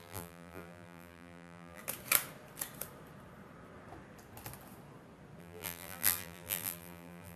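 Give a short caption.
Small irregular clicks and taps of a precision screwdriver working screws out of a laptop's metal chassis, with a few sharper clusters of clicks later on.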